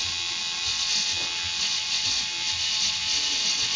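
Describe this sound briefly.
Electric tattoo machine buzzing steadily while needling skin.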